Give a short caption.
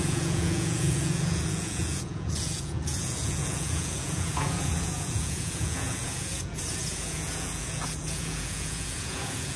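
Compressed-air paint spray gun spraying paint onto a steel excavator bucket.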